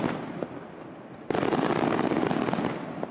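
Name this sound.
fireworks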